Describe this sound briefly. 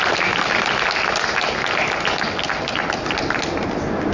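A crowd applauding, with voices mixed in, starting suddenly.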